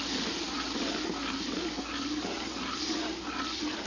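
Milky liquid poured in a steady stream into a hot wok of sauce, hissing and bubbling as it hits the oil, with the odd knock of a metal spatula against the wok.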